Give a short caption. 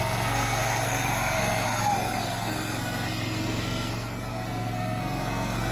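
Ferris IS7000Z zero-turn riding mower's engine running steadily as the mower is driven and turned.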